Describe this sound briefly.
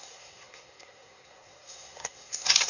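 Handling noises: a few sharp isolated clicks and knocks.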